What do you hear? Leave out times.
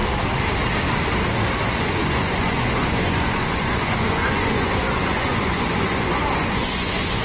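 Intercity buses' diesel engines running as the buses move off, a steady rumble.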